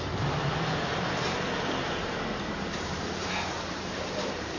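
Steady road traffic noise, with a vehicle's engine humming low as it passes along the street.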